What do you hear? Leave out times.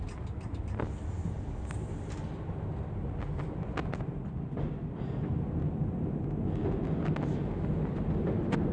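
Siemens electric subway car built in 1934, heard from its cab pulling out.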